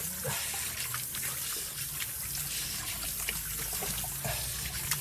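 Tap water running into a sink, with hands splashing and scooping it onto the face in many small splashes: rinsing the face after a straight-razor shave.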